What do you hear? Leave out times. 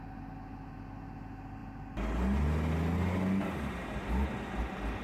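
Case 721F XR wheel loader's diesel engine working.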